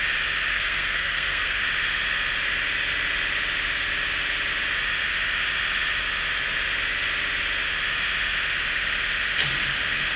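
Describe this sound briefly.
Ford 7000 tractor's four-cylinder diesel engine running steadily after a cold start, heard as an even hiss-like noise that does not change.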